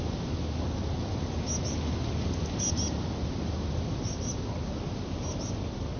Three recordings taken at Plas Bodfa. The first two are recorded in the front garden and are of birds and the wind in the bushes, the sea ( and possibly traffic ) in the backround; the third is recorded in the kitchen garden.
Tascam DR 05X, edited in Audacity.
Cymru / Wales, United Kingdom, 8 March, 12:00